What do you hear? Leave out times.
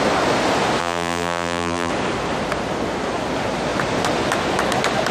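Steady rush of surf breaking on the beach.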